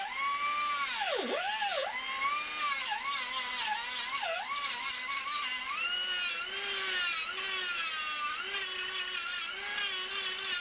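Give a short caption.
Angle grinder grinding a cracked steel exhaust pipe, its whine dipping in pitch each time the disc bites into the metal.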